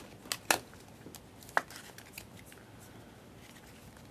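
Panini Prizm trading cards being flicked and slid one behind another through the hands as a stack is sorted, faint, with a few sharp card snaps in the first two seconds.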